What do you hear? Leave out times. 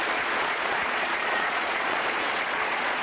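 Audience applauding, a dense and steady clapping that holds level without a break.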